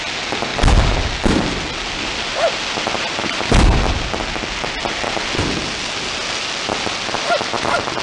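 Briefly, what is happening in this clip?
Fireworks going off.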